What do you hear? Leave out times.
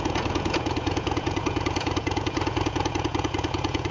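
Harley-Davidson Iron 883 Sportster's V-twin engine, with an aftermarket exhaust, running at low, steady revs with a pulsing beat.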